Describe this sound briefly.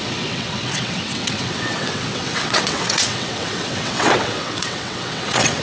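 Wood campfire crackling in a steel fire ring: scattered sharp pops over a quiet outdoor background.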